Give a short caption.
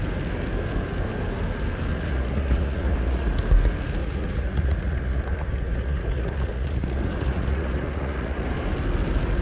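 HO-scale model train rolling along the track, heard from a camera riding on it.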